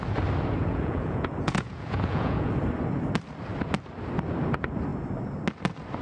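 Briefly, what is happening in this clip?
Fireworks display: aerial shells bursting with a dozen or so sharp bangs at irregular spacing over a continuous low din from the ongoing barrage.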